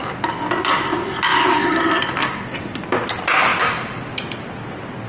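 Steel gears and the synchro hub of a straight-cut four-speed gearbox clinking and sliding on the splined mainshaft as they are handled. Several sharp metallic clinks with a brief ring; the loudest comes a little past halfway.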